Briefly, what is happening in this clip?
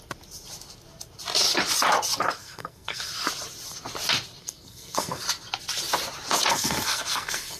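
Stiff paper pages and the cover of a hardcover picture book being opened and turned by hand.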